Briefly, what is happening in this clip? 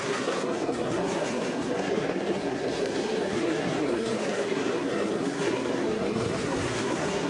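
Freight train cars rolling past at track speed: a loud, steady rumble and rattle of steel wheels on the rails, with the clickety-clack of wheel sets crossing rail joints.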